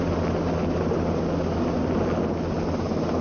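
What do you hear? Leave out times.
Coastguard rescue helicopter hovering low overhead, its rotor and engine noise a steady, loud drone, mixed with the rush of wind and bow wash from a lifeboat running at speed.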